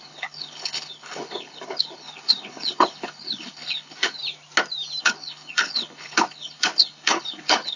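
Chickens clucking and chirping in short, high, falling calls. From about two and a half seconds in, sharp knocks come about twice a second as a large blade chops into a wooden block.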